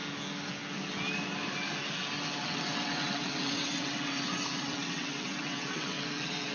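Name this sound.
RC boat motor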